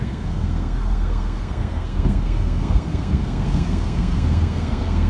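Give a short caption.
Class 158 diesel multiple unit drawing into the platform, its underfloor diesel engines running with a steady low hum that grows louder as it nears.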